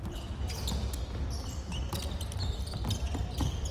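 Basketball game sounds on a hardwood gym court: a ball being dribbled, and sneakers squeaking and thudding as players run, heard in a large echoing gym.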